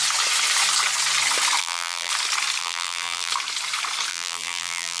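A small mountain stream rushing and splashing down its ditch in a steady rush of water, with a few bird chirps near the end.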